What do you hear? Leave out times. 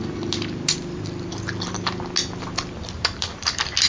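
Close-up chewing of sea snail meat (spotted babylon and garlic snails in butter sauce), wet chewing and smacking with many sharp irregular mouth clicks.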